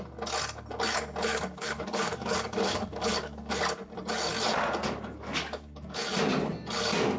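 Hand ratchet on a short extension working bolts out of a washer's outer tub: a steady run of rasping ratchet strokes, about three a second, with a few longer, louder strokes near the end.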